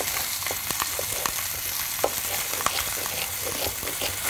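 Lamb shanks sizzling as they sear in hot oil in a pot, a steady hiss, with a knife chopping celery on a wooden board in irregular knocks.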